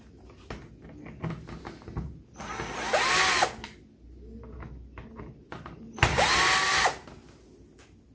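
Bosch PSR 12 cordless drill-driver run in two short bursts of about a second each, its motor whine rising quickly, holding, then dropping off, as it turns screws in the plastic steering-column switch housing. Light plastic clicks and knocks from handling the part come between the bursts.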